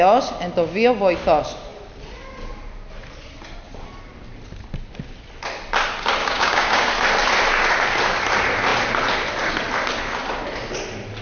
Philological Oath. Aristoteles University Thessaloniki - Aristoteles University Thessaloniki
Philological oath at the capping of the Italian language & philology faculty at the Aristoteles University Thessaloniki